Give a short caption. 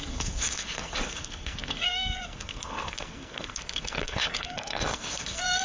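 A hungry stray tabby cat meowing, about five short meows that rise and fall in pitch, spread out with pauses between them.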